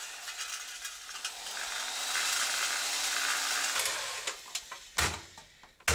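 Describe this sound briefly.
A hissing, clattering noise.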